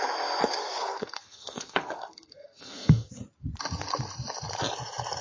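Crackling, hiss-like noise with many scattered clicks, thinning out in the middle, with a low thud about two and a half seconds in before the crackling comes back.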